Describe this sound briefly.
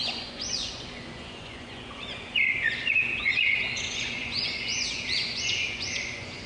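A bird singing.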